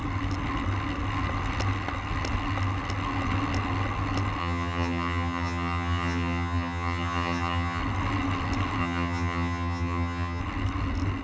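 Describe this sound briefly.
Steady wind rushing over the microphone of a camera on a racing bicycle at speed.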